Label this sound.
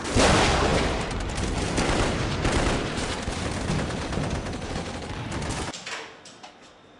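gunfire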